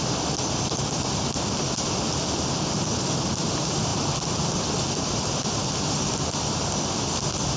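Kindling of birch bark, twigs and wood chips burning inside a hollowed, split pine-log stove: irregular sharp crackles and pops, about a dozen, over a steady rushing background.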